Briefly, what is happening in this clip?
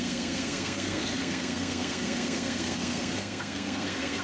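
Diesel engines of demolition excavators running steadily under load, mixed with the grinding and crunching of hydraulic demolition jaws breaking up reinforced concrete.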